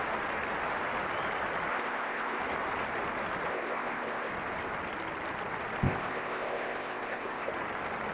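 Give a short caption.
Crowd applauding steadily in a large stadium.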